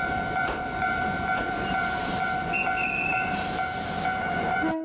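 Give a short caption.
Ichibata Electric Railway Dehani 50 electric railcar standing at a platform: a steady high whine over a low rumble.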